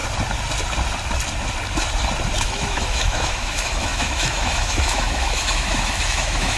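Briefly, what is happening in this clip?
Steady rush of river water with a low wind rumble on the microphone and scattered small knocks.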